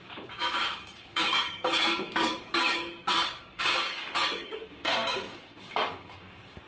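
A small metal hand tool scraping and chipping at a rubble-and-cement floor in quick repeated strokes, about two a second, stopping a little after five and a half seconds in.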